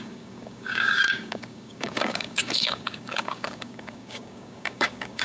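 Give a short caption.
Hard plastic toys handled and knocked together: scattered sharp clicks and taps, with several short rasping scrapes in clusters.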